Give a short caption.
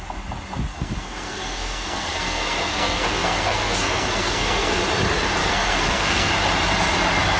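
Class 158 diesel multiple unit in GWR green passing along the platform, its engines and wheels on the rails swelling to a peak and fading as it moves away. A few sharp clicks of the wheels over rail joints sound as it goes.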